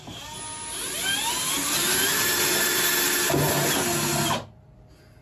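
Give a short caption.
Two cordless drill/drivers, a Bosch and a green Metabo HPT, driving screws into a wooden board together.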